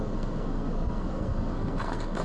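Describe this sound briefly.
Hard plastic lures with treble hooks clattering and clicking in a clear plastic tackle tray as it is handled and a crankbait is lifted out.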